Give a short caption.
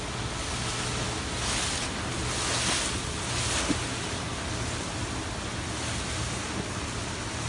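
Steady low hum of a small boat's engine under the rush and splash of water, with wind buffeting the microphone in repeated gusts.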